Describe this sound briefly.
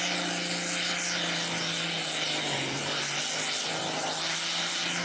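Turbocharged diesel engine of a Ford 9600 pulling tractor running flat out under load as it drags a sled, with a high turbo whistle over the engine note.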